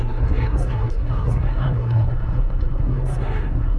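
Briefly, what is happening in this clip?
Austin Allegro 1500 estate cruising at motorway speed: a steady, loud low engine and road drone.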